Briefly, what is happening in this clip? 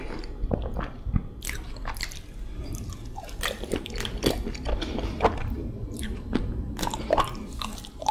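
Close-miked chewing of raw honeycomb: a quick, irregular run of wet mouth clicks and lip smacks as the wax and honey are worked in the mouth.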